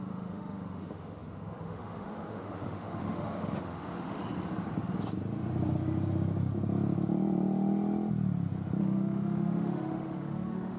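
Road traffic on a hill road: a tour coach's engine pulling past, then a car and a motor scooter passing close. Their engines are loudest from about five and a half to nine and a half seconds in, with a few shifts in pitch.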